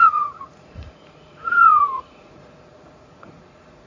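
A person whistling two short notes about a second and a half apart, each sliding down in pitch, as a call to a horse, with a faint low thump between them.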